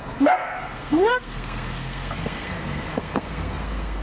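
Pembroke Welsh Corgi puppy giving two short, sharp barks about a second into the clip, less than a second apart, followed by a low steady rumble.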